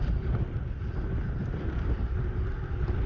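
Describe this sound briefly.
Wind buffeting the microphone of a bicycle-mounted camera while riding at about 30 km/h, a steady low rumble with a faint steady hum underneath.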